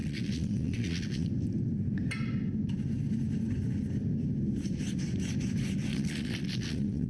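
Paintbrush bristles scraping in quick rasping strokes as paint is flicked and splattered onto fabric, in spells at the start, briefly in the middle and again near the end, over a steady low hum.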